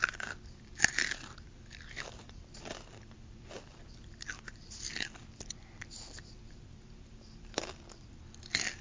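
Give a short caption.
A person biting and chewing crunchy spicy chips close to an earphone microphone: irregular sharp crunches with quieter chewing between them.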